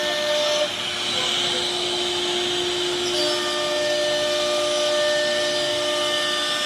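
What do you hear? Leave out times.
CNC router spindle running steadily while its bit mills curved grooves into an MDF sheet: a high, steady whine of several tones over the hiss of cutting.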